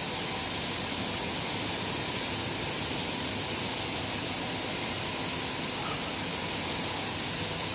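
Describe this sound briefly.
Steady hissing machinery noise of an industrial biscuit production line, with faint hum under it.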